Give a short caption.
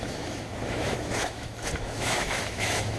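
Rustling and soft crackling as a person moves about: a puffy jacket and nylon tarp fabric brushing, dry fallen leaves crunching underfoot, with a few light ticks.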